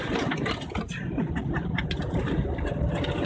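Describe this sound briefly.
Car engine running as the car ploughs through muddy water, heard from inside the cabin, with water rushing and splashing against the body and spray hitting the windshield.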